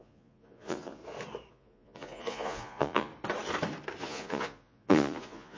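Cardboard Monopoly game box being handled and opened: rustling and sliding scrapes in several bursts, then a sharp thump about five seconds in.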